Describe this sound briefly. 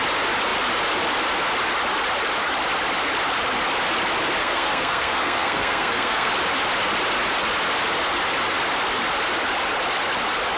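Loud, steady rush of falling, splashing water, like pool water features spilling into a pool.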